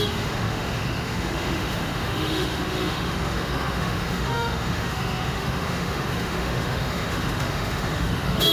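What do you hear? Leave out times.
Steady hiss of rain and wet street traffic.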